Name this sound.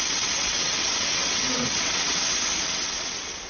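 steam locomotive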